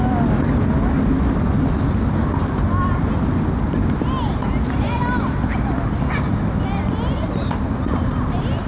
Gladstone Park, London, UK - Gladstone Park - Tennis Courts